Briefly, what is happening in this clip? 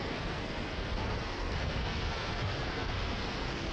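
Aberdeen Falls pouring into its plunge pool: a steady, loud rush of falling water.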